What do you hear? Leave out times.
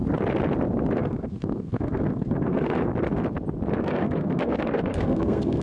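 Strong wind buffeting the microphone in gusts, with footsteps on loose volcanic gravel.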